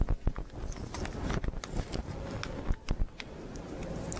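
Paper candy stick pack being torn open by its tear strip and the foil inner wrapper peeled back: soft tearing and crinkling with scattered sharp crackles.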